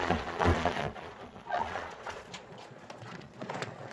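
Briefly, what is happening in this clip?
Live crabs scrabbling in a plastic bucket.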